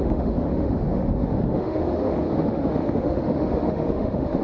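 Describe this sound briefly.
Steady wind rush buffeting a camera microphone on the rear decklid of a Dodge Stealth at driving speed, with the car's road and tyre noise underneath.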